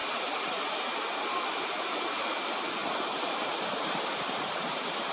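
Steady rushing outdoor background noise, even and unbroken, with faint high chirps repeating about three times a second from about halfway through.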